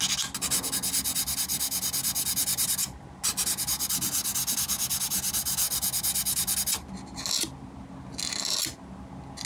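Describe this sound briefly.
Plastic model kit part being hand-sanded.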